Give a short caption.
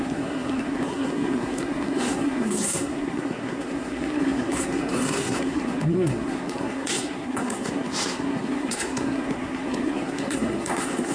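A pot of kimchi and bean-sprout ramen boiling steadily.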